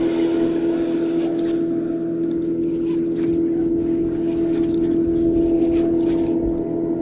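Electric trolling motor on a bass boat running at a steady speed, giving an even, constant-pitched hum, with faint scattered ticks over it.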